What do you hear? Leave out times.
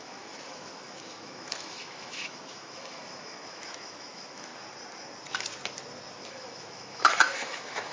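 Unboxing handling sounds: paper rustling as a small instruction booklet is taken out and leafed through, and light clicks and knocks of cardboard and plastic as a plug charger is lifted out of its box.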